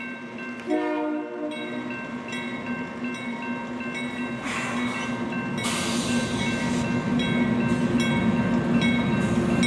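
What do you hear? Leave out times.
A Union Pacific GE AC4400CW diesel locomotive sounds its horn at a grade crossing.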